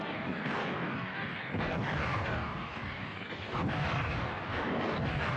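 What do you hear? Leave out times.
Continuous rumbling noise of tanks on the move, their engines and tracks running and swelling and easing in waves, heard through an old newsreel soundtrack.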